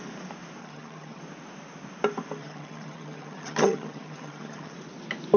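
A few light clicks and knocks, spaced a second or more apart, as a small metal square is set against and moved along the edge of a rough-sawn poplar board. A faint steady hiss lies under them.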